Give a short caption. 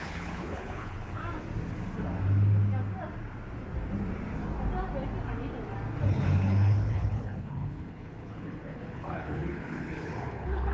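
City street traffic noise: cars going by on the road, with indistinct voices of passers-by. Several short low rumbles come through.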